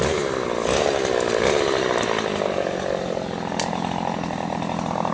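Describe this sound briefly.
Two-stroke chainsaw running at the hedge, its engine speed rising and falling as it is revved.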